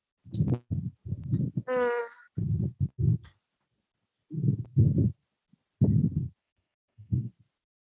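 Muffled, low puffs and thumps in uneven bursts picked up close to a headset microphone, with a hesitant voiced "uh" about two seconds in.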